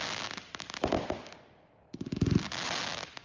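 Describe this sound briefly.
Aerial fireworks shells going off in quick succession.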